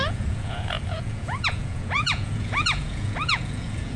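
Rose-ringed parakeet calling: a rising squawk at the start, then a run of four alike calls that each rise and fall in pitch, about two-thirds of a second apart, over a steady low hum.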